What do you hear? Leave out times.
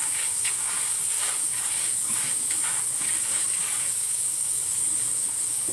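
Cold tap water running steadily into the sink over pinto beans as they are rinsed, with faint clicks of the beans being moved about.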